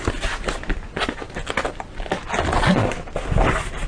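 A brown paper mailer being opened by hand: irregular crinkling and tearing of the paper.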